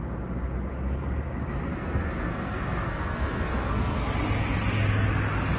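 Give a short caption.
Outdoor street ambience.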